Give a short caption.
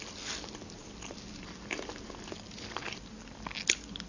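Close-miked eating of soft cake.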